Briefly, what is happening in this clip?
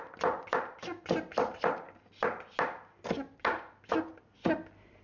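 Kitchen knife chopping a red onion on a plastic cutting board.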